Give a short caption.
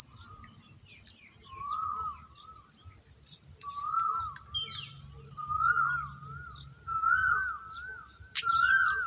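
Familiar chat nestlings begging.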